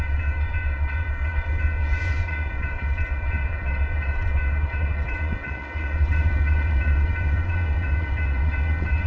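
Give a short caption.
Union Pacific diesel freight locomotives approaching, with a low rumble growing louder and a grade-crossing bell ringing steadily.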